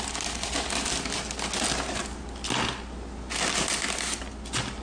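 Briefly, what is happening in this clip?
Salad greens and their plastic packaging being handled: crisp romaine and mixed leaves rustling and crackling against a plastic container, in irregular bursts.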